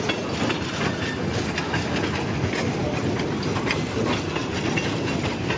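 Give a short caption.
Freight cars rolling past with a steady rumble and scattered wheel clicks on the rail.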